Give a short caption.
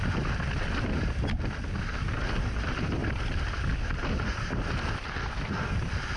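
Mountain bike descending a rocky dirt trail at speed: wind buffeting the microphone over a steady rumble of tyres on stones and dirt.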